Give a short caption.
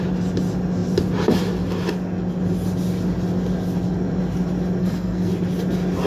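A steady low hum runs throughout.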